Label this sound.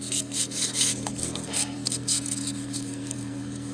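windshield scraping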